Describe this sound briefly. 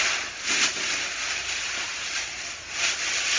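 Plastic grocery packaging rustling as items are unpacked and set down.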